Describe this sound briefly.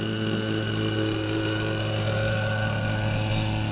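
Small engine of a scale Hughes 500 radio-controlled model helicopter idling steadily, with an even, unchanging pitch.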